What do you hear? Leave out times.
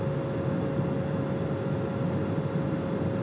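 Steady drone of an airliner heard inside the passenger cabin: engine and air-system noise.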